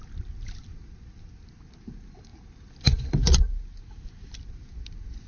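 Knocking and handling noise on a kayak over a low, steady rumble; the loudest event is a quick double knock about three seconds in, with faint scattered ticks around it.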